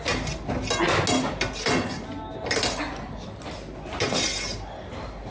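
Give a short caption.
Eating utensils clinking and knocking against a bowl of noodles: irregular short clicks and scrapes.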